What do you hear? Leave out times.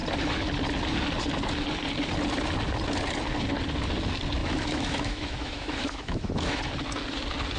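Mountain bike rolling fast over a rocky trail: a steady rush of tyre and wind noise, broken by frequent sharp knocks and rattles as the wheels hit rocks.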